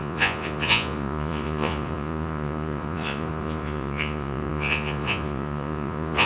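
Metal bread pans knocking lightly together as the lid pan is set on and fastened with metal binder clips: a few scattered light clicks and clunks, the sharpest near the end as a clip snaps onto the pan rims.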